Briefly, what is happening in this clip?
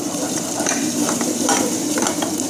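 Chopped onion and green herbs sizzling in hot oil in a nonstick saucepan while a wooden spatula stirs them, its strokes knocking and scraping on the pan many times. A steady low hum runs underneath.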